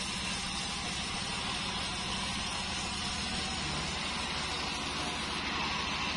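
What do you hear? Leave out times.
Band saw running steadily while a thick wood slab is pushed through its blade and sawn.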